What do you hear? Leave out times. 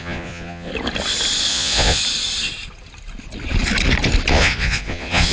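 A scuba diver breathing through an open-circuit regulator underwater.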